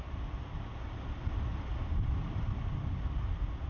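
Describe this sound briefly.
Heavy trucks running during a tow start: one truck pulling the 1984 Peterbilt 362 cabover to turn over its Caterpillar 3406B diesel, which has a bad starter.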